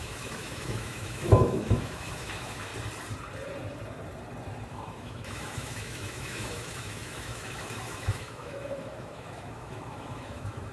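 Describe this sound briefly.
Bathtub faucet water running while a puppy is rinsed.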